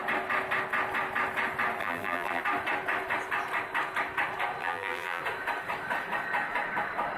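Machinery of a snack frying production line clattering in an even, rapid rhythm of about five knocks a second, with a steady hum under it. The knocking grows a little softer in the second half.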